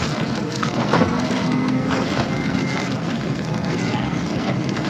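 Jet ski engine running at speed out on the water, a steady distant hum under a noisy hiss of wind and water, with a short sharp knock about a second in and another at the end.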